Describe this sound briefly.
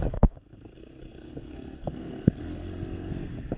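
Dirt bike engine running and revving up and down over a snowy trail, with knocks and clatter from the bike over bumps.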